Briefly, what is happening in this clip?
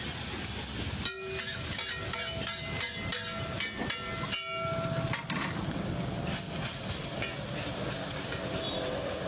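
Metal spatulas tapping and scraping rapidly on a flat iron griddle (tawa) as egg mixture is chopped and stirred, over sizzling frying.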